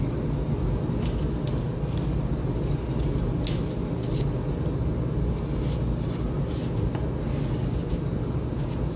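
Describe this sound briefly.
Small kitchen knife peeling a chayote by hand: short, unevenly spaced scraping strokes of the blade through the skin, over a steady low hum.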